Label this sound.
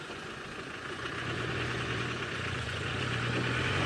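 vehicle engine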